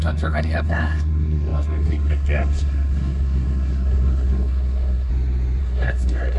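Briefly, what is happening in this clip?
Inside the cabin of a VW Passat driving on beach sand.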